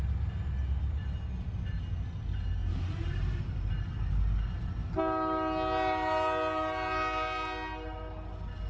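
A train horn blows one long, steady blast of about three seconds, starting a little over halfway through, heard from inside a car over the low rumble of the idling car.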